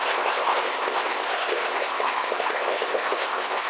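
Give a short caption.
Small woodland stream trickling and splashing over rocks in a little cascade: a steady, unbroken rush of water.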